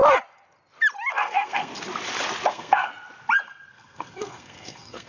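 A dog yipping and whining repeatedly, short high calls with one held whine in the middle. About two seconds in comes a splash, as of a dog jumping into a swimming pool.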